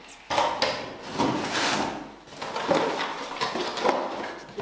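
Cardboard packaging being handled: a small cardboard box sliding, scraping and rustling as it is pulled out and turned over, with a few knocks, in several bursts from about half a second in.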